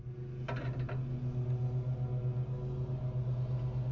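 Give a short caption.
Ratchet wrench with a deep socket working the mounting nut of a truck's steering damper.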